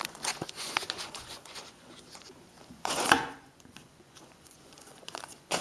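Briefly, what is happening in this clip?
Clear plastic packing film crinkling and rustling in irregular bursts as a kitten moves around and paws in it.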